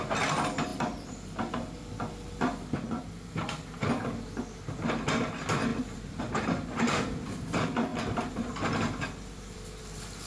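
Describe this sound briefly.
Hitachi hydraulic excavator working: its diesel engine runs steadily under load while the steel bucket digs and scrapes through soil, with repeated clanks, rattles and scraping.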